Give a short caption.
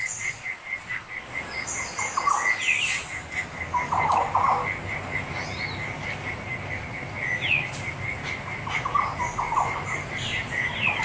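Recorded bush soundscape: crickets chirping in a fast, even pulse, with short bird chirps and calls coming and going over it.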